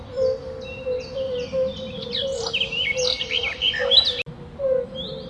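Swamp ambience of several birds chirping in quick, repeated high notes, busiest in the middle, over a steady pulsing lower call and a low background rumble. The whole track drops out for an instant about two-thirds of the way in, then carries on.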